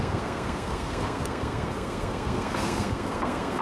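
Steady rushing noise of wind blowing across the camera microphone on an exposed height.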